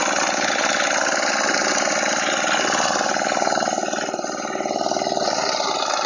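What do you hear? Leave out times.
Small engine of a two-wheel walking tractor, converted to ride-on, running steadily under load while its reciprocating sickle-bar mower cuts grass.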